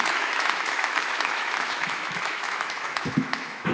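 Audience applauding, a dense patter of many hands clapping that thins and fades out near the end, with two dull knocks just before it dies away.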